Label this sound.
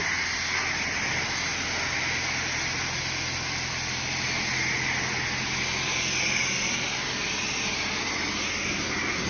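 car wash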